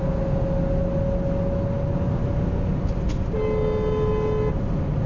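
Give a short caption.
Peugeot 407's ES9A 3.0 V6 engine and road noise heard from inside the cabin while cruising on a highway, a steady drone.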